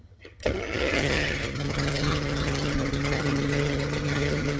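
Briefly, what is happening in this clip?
1931 Stutz DV32 straight-eight engine on its test run.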